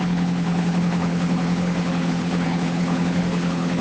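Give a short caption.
Ferrari 458 Challenge's 4.5-litre V8 idling steadily at a constant pitch.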